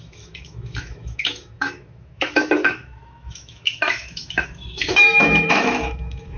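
Steel slotted ladle clinking and scraping against an aluminium kadai and a steel plate as fried samosas are lifted from the oil and tipped onto the plate. About five seconds in comes a louder metal clatter, followed by a ringing tone that lingers.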